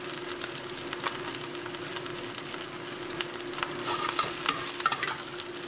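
Bok choy with ginger and garlic sizzling in hot oil in a wok, with scattered pops, as it is stir-fried; the greens are tossed and stirred about four seconds in. A steady hum runs underneath.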